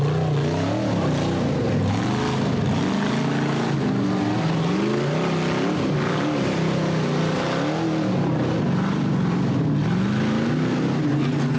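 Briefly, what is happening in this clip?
Rock bouncer buggy's engine revving hard.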